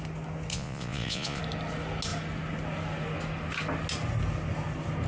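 A few sharp clicks and taps from handling a disassembled smartphone's parts, over a steady low hum.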